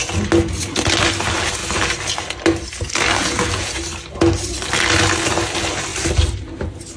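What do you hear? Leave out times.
Reformed gym chalk block being snapped and crumbled by hand over a heap of loose chalk powder.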